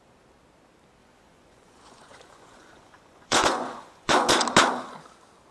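Four shotgun shots fired at a flying duck: one crack, then three more in quick succession under a second later, each with a short echoing tail.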